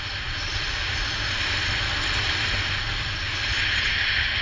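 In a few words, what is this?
snowboard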